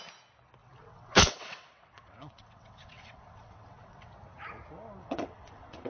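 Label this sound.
pistol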